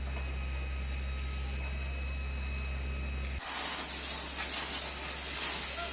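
A deep, steady engine hum. About three and a half seconds in, it cuts to the hiss of a fire hose spraying foam, with a lower engine hum underneath.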